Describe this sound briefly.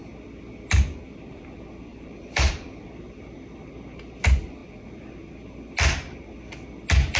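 Laptop keyboard typed on like a drum kit.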